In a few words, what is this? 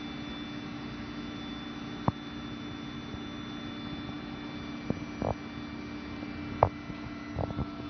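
electrical hum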